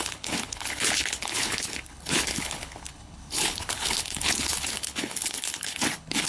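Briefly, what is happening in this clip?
Hands squishing, stretching and folding a lump of blue slime mixed with small coloured bits, giving a dense, irregular run of sticky clicks, pops and crackles as air pockets burst and the slime tears and sticks to the fingers.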